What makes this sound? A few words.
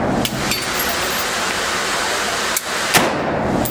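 rifle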